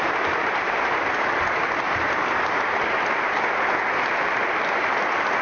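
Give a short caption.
A seated audience applauding, many hands clapping steadily.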